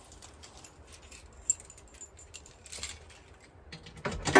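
Small metal hand tools clinking and rattling as a toolbox is rummaged through: a few scattered clicks at first, then a busy flurry of clinks near the end.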